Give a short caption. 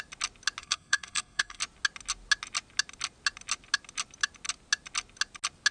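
Clock ticking in an even, steady rhythm.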